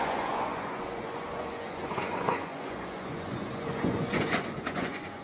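Double-decker city bus driving and turning in street traffic, its engine running under a steady wash of traffic noise.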